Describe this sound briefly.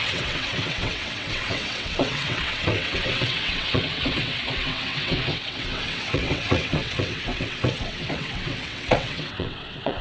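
Okra and egg sizzling in oil in a wok as a wooden spatula stirs and scrapes through it, with many light taps.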